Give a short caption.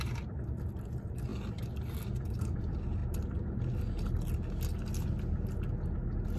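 Close-up chewing and crunching on a fried spring roll, with scattered clicks and rustles from a plastic takeout container, over a steady low rumble from the car.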